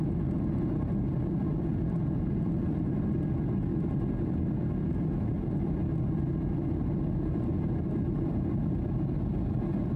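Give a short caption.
Steady cabin roar of a Skymark Boeing 737-800 in flight: the jet engines and the rush of air over the fuselage, heard from a window seat over the wing. A deep, even drone without changes.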